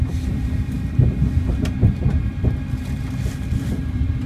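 Train running, heard from inside the carriage: a steady low rumble with irregular knocks from the wheels on the track.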